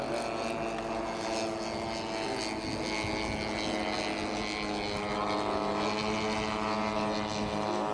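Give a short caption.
Piston engines of propeller-driven biplanes droning steadily in flight.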